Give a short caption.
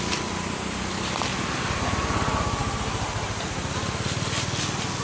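Outdoor background with the steady low rumble of a distant motor running, and a few faint sharp clicks scattered through it.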